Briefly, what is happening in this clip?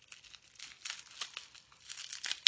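Bubble wrap and plastic packaging crinkling and tearing as a well-wrapped package is opened by hand.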